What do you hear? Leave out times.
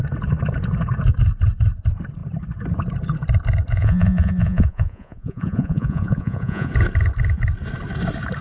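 Underwater rumbling and churning heard through a submerged camera, with a steady motor-like hum running through it.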